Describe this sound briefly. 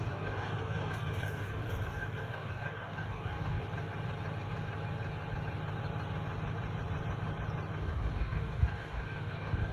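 Steady low hum of an idling engine.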